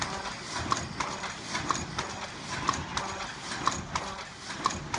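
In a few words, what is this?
paper cup machine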